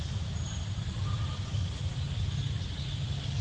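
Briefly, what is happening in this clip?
Steady outdoor background: a continuous high insect drone over a low rumble.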